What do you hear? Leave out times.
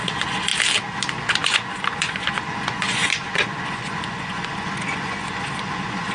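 Scattered clicks, taps and rustles of objects handled on a desk: a paper coffee drip-bag packet and a ceramic mug being set up, over a steady background hum.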